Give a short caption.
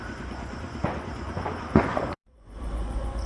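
Outdoor night ambience: insects chirping in a fast, even high pulse over a low steady rumble, with a few brief knocks.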